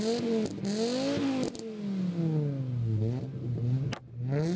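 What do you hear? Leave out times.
Volvo 850 five-cylinder engines revved repeatedly while parked, heard at the tailpipe.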